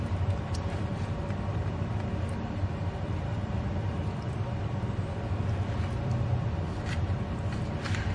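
A steady low background rumble, with a few short scrapes and squelches from a spoon scooping wet mashed dog food out of a stainless steel bowl into a foil pan, a few near the start and several near the end.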